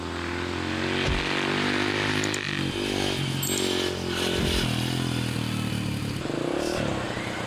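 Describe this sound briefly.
Yamaha TT-R125 dirt bike's single-cylinder four-stroke engine accelerating hard through the gears, its pitch climbing and dropping back at each shift several times.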